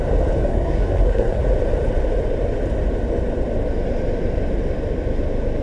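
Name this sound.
car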